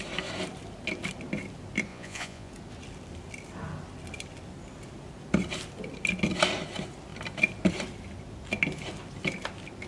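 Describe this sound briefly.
Seasoned strips of banana stem being tossed by hand on a plate: light clicks and taps against the plate with a soft wet rustle, in two spells.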